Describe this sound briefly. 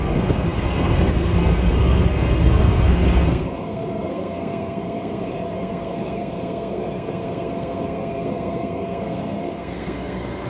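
Single turboprop engine of a Cessna 208B Grand Caravan running steadily, heard from inside the cabin during taxi.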